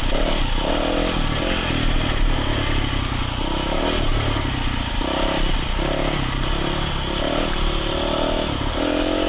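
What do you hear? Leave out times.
Dirt bike engine running as it climbs a rocky trail, rising and falling with the throttle.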